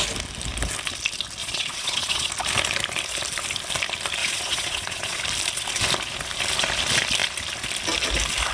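Peeled, pierced hard-boiled eggs frying in hot oil in an aluminium kadhai: a steady crackling sizzle with many small pops and spatters, as more eggs are dropped into the oil.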